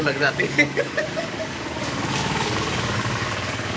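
A motor vehicle's engine running steadily close by, taking over from about a second in, with voices talking over the first second.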